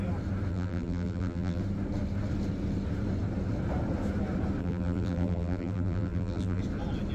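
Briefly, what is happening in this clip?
A train running slowly along the track, heard through its open window: a steady low hum over an even rumble, with a few faint ticks.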